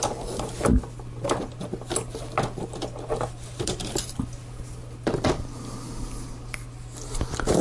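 Scattered small clicks, taps and handling noises as a piece of lead wire is cut from a roll with hand cutters and the tool is set down on the counter, with a dull thump about a second in. A steady low hum runs underneath.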